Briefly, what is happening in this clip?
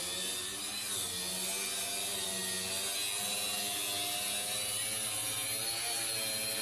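A handheld cutoff grinder cutting into a 1968 Firebird's body, its motor pitch dipping and recovering over and over as the wheel bites and is eased off. The panel is fiberglass and Bondo filler rather than steel.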